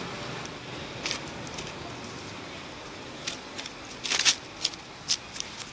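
Dry leaves and grit crackling as macaques move and scuffle on the ground, in a cluster of sharp crackles about four to five and a half seconds in, over a steady low background rumble.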